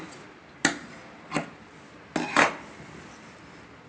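About five sharp metal clicks and knocks spread over three seconds, two of them close together, from fabric pieces with a metal zipper being handled and positioned on a sewing machine's bed.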